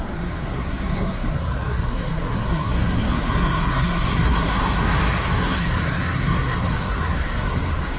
Factories and highways sound, Traffic sound, Binaural recordings, Sony PCM D100+ Soundman OKM II